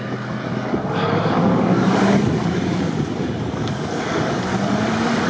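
4x4 engine running under load while driving through deep snow. Its pitch rises as it revs about one and a half seconds in and again near the end, with wind noise on the microphone.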